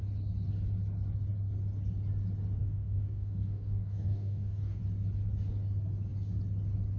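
A steady low hum with a faint hiss above it, unchanging, with no knocks or clicks.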